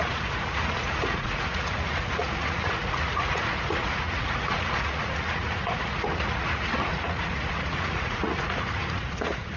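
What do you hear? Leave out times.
Heavy rain falling steadily, with frequent sharp drips of large drops landing close by.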